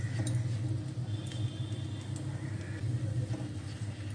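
Cashews and raisins frying in ghee in a nonstick wok, stirred with a silicone spatula: light sizzling with scattered soft scrapes and taps, over a steady low hum.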